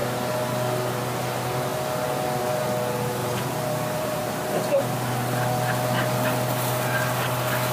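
A steady low hum, with a single brief dog whimper about five seconds in.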